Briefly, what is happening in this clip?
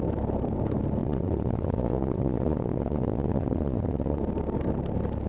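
BMW R1200GS boxer-twin engine running as the motorcycle is ridden off-road, its pitch shifting a few times with the throttle.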